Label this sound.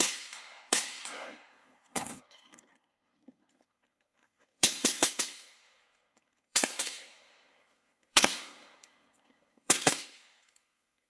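rifle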